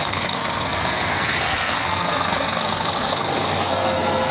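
Scania G460 truck's diesel engine idling steadily, with road traffic going by.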